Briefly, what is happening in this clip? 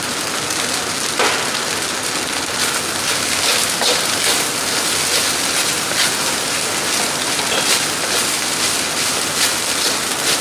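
Fried rice sizzling in a wok over a gas burner, a steady hiss.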